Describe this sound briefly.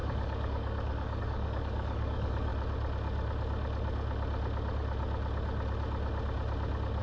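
A Grumman light airplane's four-cylinder piston engine and propeller running steadily at low power as it waits to take off.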